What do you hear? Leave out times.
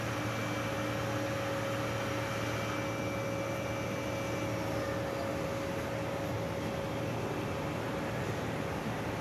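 Steady hum and hiss of industrial machinery around a running disc oil skimmer.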